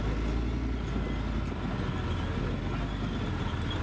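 Heavy military truck diesel engines running in a steady low rumble as a convoy passes.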